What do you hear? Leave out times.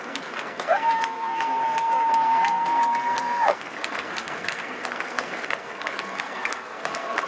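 Audience applauding steadily.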